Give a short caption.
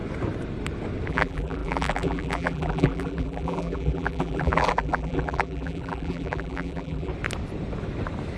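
Inflatable boat under way, its hull slapping over waves in irregular knocks and splashes over a steady rush of water and wind.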